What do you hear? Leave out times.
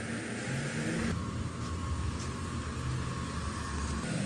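Outdoor urban background with motor vehicles passing, engine pitch rising and falling. The background noise changes abruptly several times, where the footage is cut.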